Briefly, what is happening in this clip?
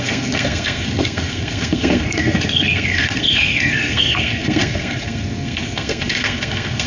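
Black bear cubs clambering about their pen: scattered knocks and scrapes on wooden platforms and wire mesh.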